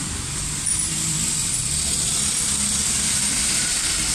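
Steady low rumble of a running vehicle engine.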